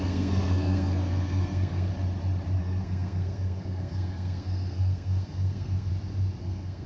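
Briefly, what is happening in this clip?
Transport for Wales Class 197 diesel multiple unit pulling out and passing close by, its diesel engines throbbing.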